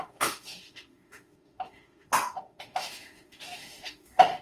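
A knife scraping labneh out of a plastic tub and knocking it off against a ceramic plate: a series of sharp clinks and scrapes, several with a short ring, the loudest near the end.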